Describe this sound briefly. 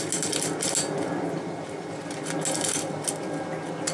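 Young blue tit pecking at mixed seed in a stainless steel bowl: faint, irregular sharp clicks, some coming in quick runs.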